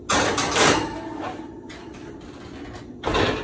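A metal sheet pan scrapes onto an oven rack, ending in a sharp clank about half a second in. Near the end the oven door thumps shut.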